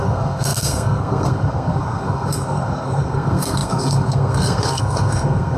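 Small metal screws clicking and clinking as they are handled and set down on a tabletop: a few separate clicks, then a quick cluster of them in the second half.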